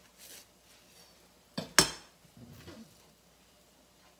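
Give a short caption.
Kitchen knife cutting the root end off broccoli sprouts on a plastic cutting board.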